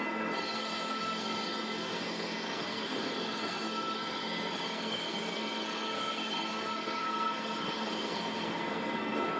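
CNC lathe cutting a metal workpiece under coolant: a steady machining noise with a constant whine over a hiss, easing off a little near the end.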